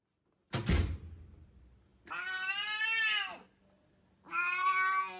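A sharp thump about half a second in, then a cat meowing twice in long drawn-out calls, the first rising and then falling in pitch.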